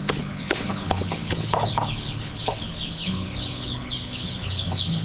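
A wooden pestle pounds chili paste in a mortar, giving sharp knocks about twice a second. Chickens chirp over it with many short, falling peeps.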